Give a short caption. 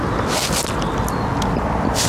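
A man breathing hard while lifting a heavy barbell in seated good mornings, with forceful exhales.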